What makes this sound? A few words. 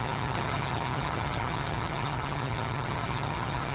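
truck engine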